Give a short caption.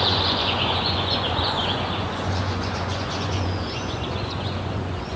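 Outdoor ambience of many birds chirping and twittering over a steady rushing noise and a low hum.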